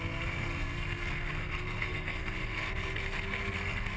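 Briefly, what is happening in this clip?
Inside a Volkswagen Golf Mk1 race car with a 1.8-litre four-cylinder engine, over heavy wind and road noise.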